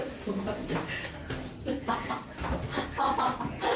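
Indistinct students' voices in a classroom, short broken bursts of chatter and cackling laughter.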